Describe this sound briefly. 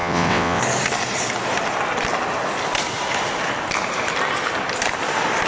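Hockey skate blades scraping and carving on rink ice as a steady hiss, cut by a dozen or so sharp, irregular clacks of sticks striking pucks and pucks hitting the goalie and net.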